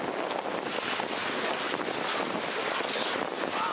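Steady rushing noise aboard a small boat moving through a sea cave: the boat's running and the water washing around it blend into an even hiss with no clear engine note.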